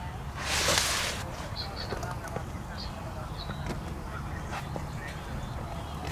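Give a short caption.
Open-air ambience.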